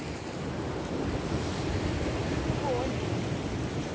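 Sea surf washing and breaking over shoreline rocks, with wind buffeting the microphone.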